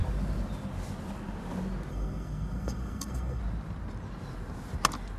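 Low steady rumble with a few light handling clicks, then one sharp click about four and a half seconds in as a baby car seat's harness buckle snaps shut.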